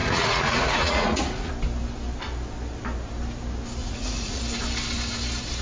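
Kitchen handling sounds: a short clattering scrape of cookware about half a second in, then a steady low hum, with a faint steady hiss starting about four seconds in.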